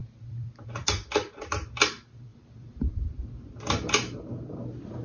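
Ceiling fan pull-chain speed switch clicking: about four sharp clicks in quick succession about half a second in, and two more about three and a half seconds in, with a soft low thump between. Under them runs the faint steady hum of the small fan motor.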